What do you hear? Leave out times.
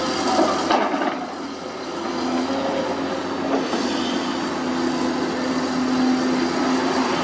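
Sunward SWE210 hydraulic excavator's diesel engine running under working load, its note swelling and easing as the boom and bucket move. Several sharp knocks from the bucket and its linkage striking soil and clods ring out over it.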